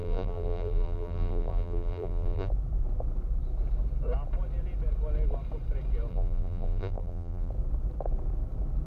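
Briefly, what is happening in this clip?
Low, steady engine and tyre rumble inside a car driving slowly over a rough road, with scattered knocks from bumps.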